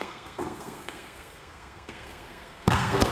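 A basketball hitting hard with one loud slam about two and a half seconds in, ringing briefly as it dies away, after a quiet stretch.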